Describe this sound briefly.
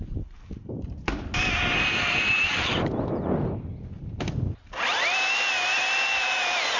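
Battery-powered top-handle chainsaw cutting dead cherry wood in two bursts.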